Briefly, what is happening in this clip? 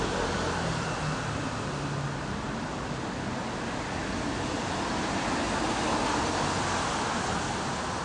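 Steady rushing ambient noise of an open-air train station, swelling and easing a few times.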